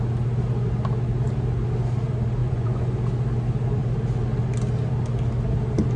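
Steady low mechanical hum of background noise, with a few faint light clicks.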